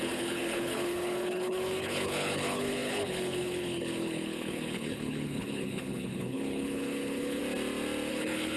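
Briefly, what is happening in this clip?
Street stock race car's engine heard from inside its cockpit at racing speed.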